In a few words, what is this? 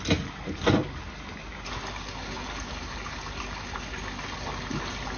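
skewers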